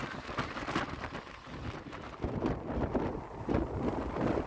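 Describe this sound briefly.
Running noise of an ICF passenger coach on the move: a loud, steady, dense rattle and rumble of the coach and its wheels on the track.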